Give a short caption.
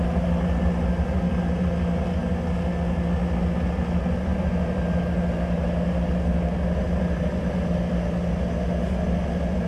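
A steady low mechanical hum, like machinery or a motor running continuously.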